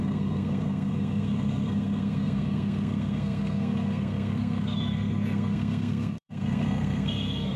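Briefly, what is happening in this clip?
Lamborghini Huracán's V10 engine idling steadily.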